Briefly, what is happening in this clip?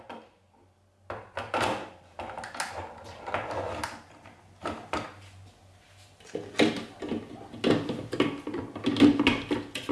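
Plastic parts of a hand blender's food-processor attachment being handled and fitted together: irregular knocks, clicks and scraping as the insert goes into the bowl and the lid is pressed on.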